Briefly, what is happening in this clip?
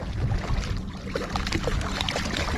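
Redfish thrashing and splashing at the water's surface beside the boat as it is brought in, in a string of short irregular splashes. Steady wind rumble on the microphone underneath.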